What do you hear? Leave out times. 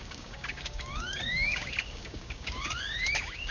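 A feeding flock of great-tailed grackles and other blackbirds calling: a steady run of clicks and chatter.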